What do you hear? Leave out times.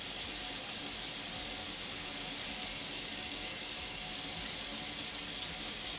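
Water running steadily from a kitchen faucet into a stainless-steel sink, splashing over shampooed hair as it is scrubbed and rinsed under the stream.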